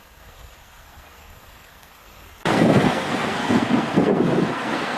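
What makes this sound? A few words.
wind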